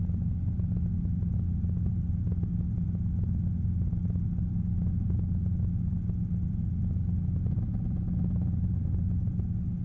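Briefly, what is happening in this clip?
Robinson R22 helicopter in cruise flight, heard from inside the cockpit: a steady, loud drone of its piston engine and rotors with a low hum, unchanging throughout.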